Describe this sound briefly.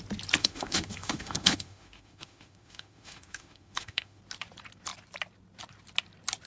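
Slime being squeezed and kneaded by hand: rapid crackling pops and squelches as trapped air bursts. Part of it is foam-bead slime.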